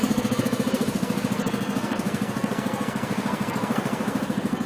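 2008 Suzuki Skywave SS scooter's single-cylinder engine idling steadily through an aftermarket muffler, an even pulsing beat of about a dozen pulses a second.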